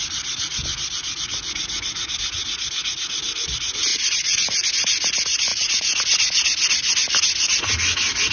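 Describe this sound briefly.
Sandpaper rubbed quickly back and forth by hand along a wooden hammer handle, a steady rasping scrub.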